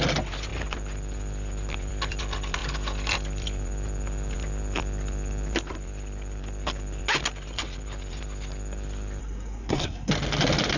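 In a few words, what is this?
sewing machine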